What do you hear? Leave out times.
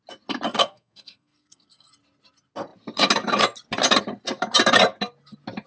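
Metal scraping and clunking from the rusty parts of an antique Babcock milk fat tester being handled inside its cast-iron bowl, in several short bursts.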